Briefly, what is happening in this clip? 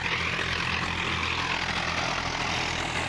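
Sonalika tractor diesel engines running steadily under load while driving rotavators through the soil.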